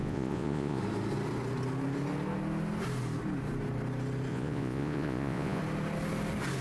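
Turbocharged 2.5-litre flat-four of a stage-2-tuned Subaru Legacy GT, heard from inside the cabin, pulling hard through the gears. The revs climb, drop back at each upshift and climb again, with a brief hiss at the shifts about three and six seconds in.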